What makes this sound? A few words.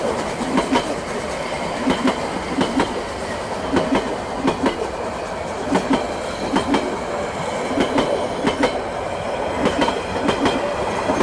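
steam train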